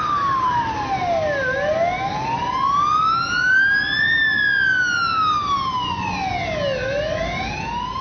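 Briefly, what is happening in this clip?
Emergency-vehicle sirens from a slowly passing convoy of fire engines and ambulances, several at once.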